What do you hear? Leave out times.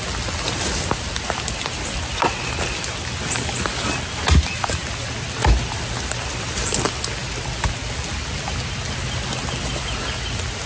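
Axe blade chopping into a sapling's trunk.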